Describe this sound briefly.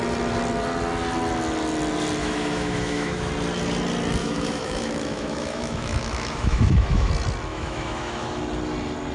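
Engines and propellers of several radio-controlled model warplanes droning overhead, their pitch slowly rising and falling as the planes circle.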